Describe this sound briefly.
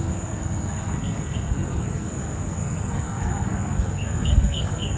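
Evening outdoor ambience.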